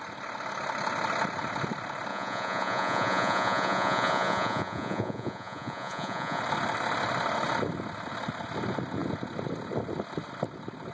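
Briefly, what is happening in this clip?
Truck engine of a Lift-A-Loft TMX bridge inspection vehicle running.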